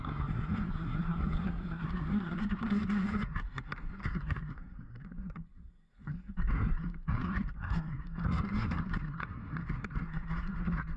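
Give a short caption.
A radio-controlled car driving hard, heard through a camera mounted on its body.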